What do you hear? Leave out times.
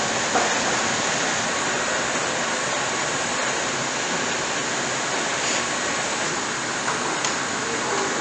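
Assembly-line factory ambience: a steady hum and hiss of machinery with a few faint knocks and clanks.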